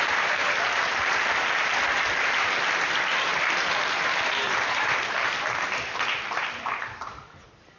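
A large audience in a tiered lecture hall applauding, dense steady clapping that dies away about seven seconds in.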